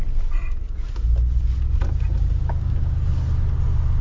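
Mercedes-AMG G63's twin-turbo V8 engine pulling under throttle, a deep steady drone that gets louder about a second in.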